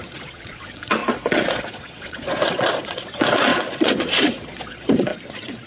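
Lake water splashing and trickling in irregular bursts, stirred up as a wheel is worked onto a boat lift at the water's edge.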